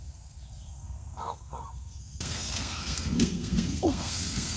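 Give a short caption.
Rustling and trampling through tall grass.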